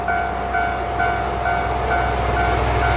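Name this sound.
freight train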